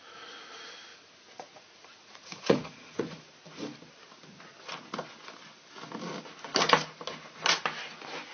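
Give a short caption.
A cardboard product box being opened by hand.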